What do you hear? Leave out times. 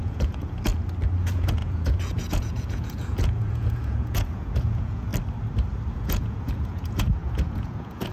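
Knee scooter rolling along a concrete sidewalk: a steady low rumble from its wheels, with frequent sharp clicks and rattles.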